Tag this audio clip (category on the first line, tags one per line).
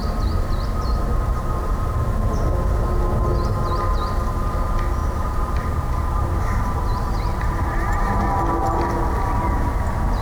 Soundscapes > Nature
alice-holt-forest
raspberry-pi
phenological-recording
natural-soundscape
field-recording
meadow
nature
soundscape